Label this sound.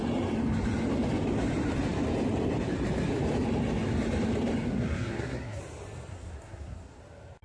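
train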